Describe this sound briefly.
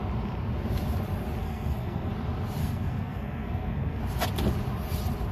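A low steady rumble.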